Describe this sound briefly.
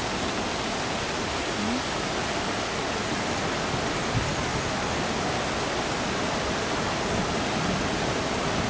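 Heavy rain pouring down in a steady hiss.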